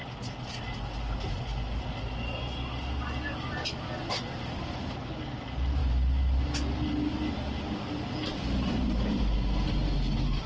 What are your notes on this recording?
Información Geoespacial, (latitud:, longitud: ), Ciudadela San Michel, tienda, Descripción, Sonido Tónico: aire acondicionado, Señal Sonora: señora de la tienda hablando, Micrófono dinámico (celular), Altura: 2,21 cm, Duración: 3:00, Luis Miguel Henao, Daniel Zuluaga